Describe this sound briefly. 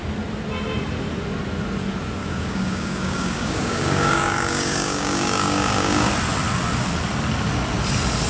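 Pakistan Railways GEU-40 diesel-electric locomotive approaching and passing with its engine running.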